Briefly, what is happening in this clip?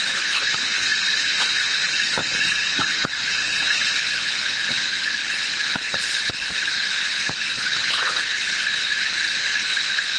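Gin pole trucks running steadily as their winches slowly drag a drilling rig's drawworks off a bed truck, with a continuous high whine over the noise.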